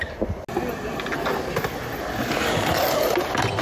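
Extra-wide skateboard's wheels rolling over concrete, getting louder as it approaches, then sharp clacks near the end as the board strikes the rail and the truck slips under it, ending the trick in a bail.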